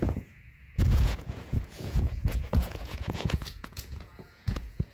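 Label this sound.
knocks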